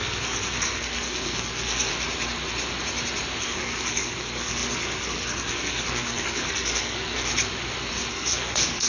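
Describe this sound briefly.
Nail file scraping across a fingernail in quick, light back-and-forth strokes.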